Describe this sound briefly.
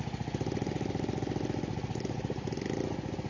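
An engine runs steadily at an even speed throughout.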